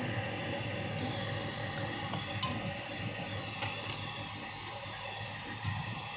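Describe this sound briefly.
Gas brazing torch hissing steadily as its flame heats the pinched-off copper charging tube of a refrigerator to seal it permanently.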